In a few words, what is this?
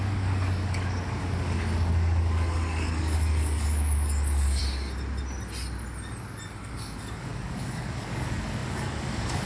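traffic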